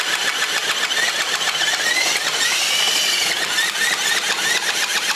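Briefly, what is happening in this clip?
Duplex N10K electric nibbler switched on.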